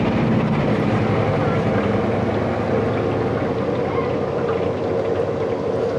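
Steady sizzling hiss of oil in a frying wok, with the wet squelch of batter being beaten by hand in a steel bowl.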